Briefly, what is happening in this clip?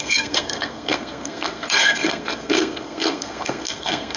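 Close-miked eating.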